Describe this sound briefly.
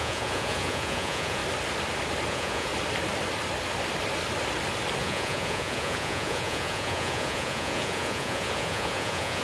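Shallow river running fast over a stony bed, a steady rush of water through riffles.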